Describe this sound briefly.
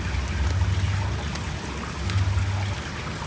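Steady trickle of running water into a garden fish pond, with a few faint sharp snips of scissors cutting plastic wrapping.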